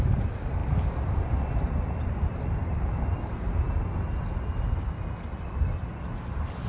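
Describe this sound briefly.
Wind buffeting the microphone: a steady low rumble with a hiss above it.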